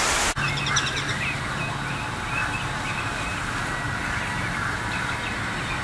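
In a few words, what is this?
outdoor ambience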